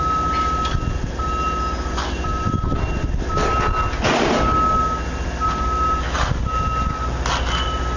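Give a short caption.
Heavy equipment engine running steadily with a low rumble.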